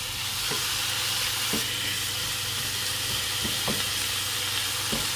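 Beef, onion and carrot sautéing in butter in a nonstick frying pan, sizzling steadily, with a few faint ticks as the pan contents are stirred.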